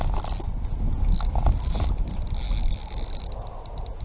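Fishing reel being cranked to bring in a hooked striped bass, its gears running with quick light clicks that come thicker near the end, over a low rumble of wind on the microphone.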